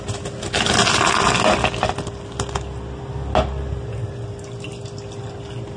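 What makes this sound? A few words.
liquid pouring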